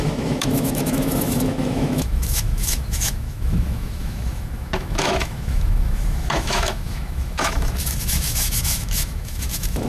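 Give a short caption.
Toothbrush scrubbing the back plate of a rear-wheel-steering lock in white spirit: bristles rubbing and scraping on the part, with scattered sharp clicks as it is handled.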